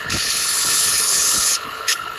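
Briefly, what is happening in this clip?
Bench electric motor spinning a sanding drum with a steady whine, while a carved wooden spoon is pressed against the abrasive sleeve again and again.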